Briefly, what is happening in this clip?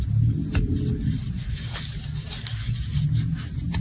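Metal crochet hook working flat ribbon-like yarn in single crochet: faint rustle and scratch of the yarn being drawn through the loops, with many light clicks from the hook.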